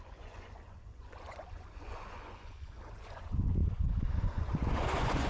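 Wind gusting on the microphone, much louder from a little past halfway, over the wash of sea waves.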